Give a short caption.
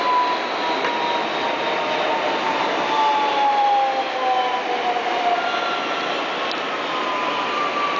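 Kawasaki R160B subway train heard from inside the car: a steady rumble of wheels on track.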